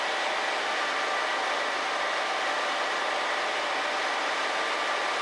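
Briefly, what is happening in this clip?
Cromoman 70 web offset printing press running: a steady mechanical noise of rollers and moving paper web, with faint steady whines.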